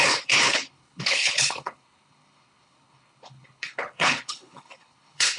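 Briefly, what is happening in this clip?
Plastic wrapping crinkling and tearing, and sharp knocks of a metal card tin and its lid being handled on a glass counter, as an Upper Deck The Cup hockey box is unwrapped and opened. The crackling goes in irregular spurts.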